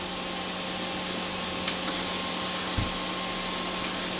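Steady hum and hiss of bench test equipment, most likely its cooling fans, with faint constant whining tones. There is a single click about three seconds in.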